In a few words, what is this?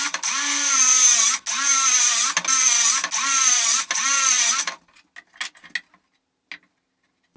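power tool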